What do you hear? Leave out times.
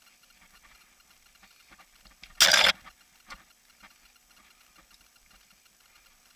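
Mountain bike ride heard from the bike-mounted camera: faint fast ticking throughout.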